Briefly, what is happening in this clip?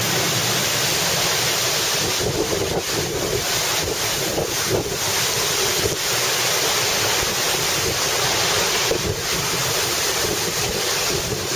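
Heavy wind-driven rain pouring down.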